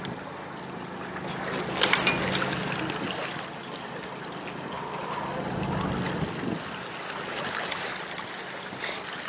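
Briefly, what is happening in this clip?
River ferry under way.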